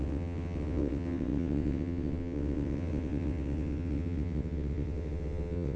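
2019 Aprilia RSV4 1100 Factory's V4 engine with a titanium Akrapovic exhaust, heard from the rider's seat as the bike slows for a turn. The revs fall steadily, then rise again near the end as it picks up speed, with wind rushing over the microphone.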